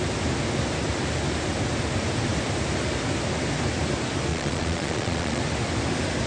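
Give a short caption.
Flowing river water: a steady, unbroken rush.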